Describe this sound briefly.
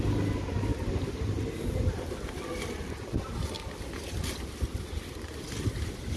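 Wind buffeting the phone's microphone as a steady low rumble.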